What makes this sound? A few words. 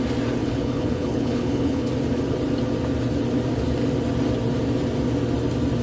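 frying meat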